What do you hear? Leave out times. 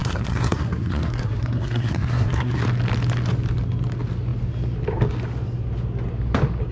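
Plastic zip-top bags crinkling as they are handled, over a steady low hum.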